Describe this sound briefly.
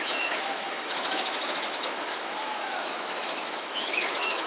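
Forest ambience with several wild birds calling in short chirps and whistles, some sliding in pitch, scattered throughout over a steady background hiss.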